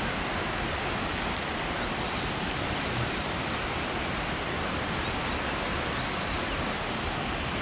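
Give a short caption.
Steady rushing of moving water, an even, unbroken noise at a constant level.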